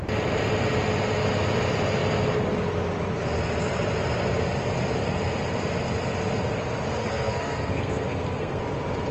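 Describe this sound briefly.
Truck engine and road noise heard from inside the cab while driving, steady throughout.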